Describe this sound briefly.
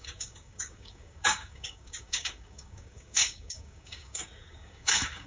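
A string of irregular light clicks and taps.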